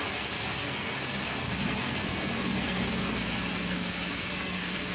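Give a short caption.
Detroit Diesel 8V71 naturally aspirated two-stroke V8 in a 1974 Pierce fire truck, running just after a cold start.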